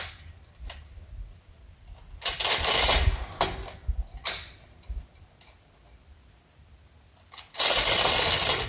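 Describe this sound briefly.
A 2-ton chain fall being hauled by hand.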